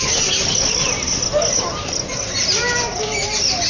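Outdoor garden background with faint, repeated high chirping.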